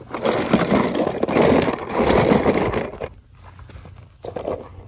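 A hand rummaging through a plastic tub of small toy cars, a dense rattling clatter of the cars knocking against each other and the tub. It stops about three seconds in, with a few fainter knocks a little later.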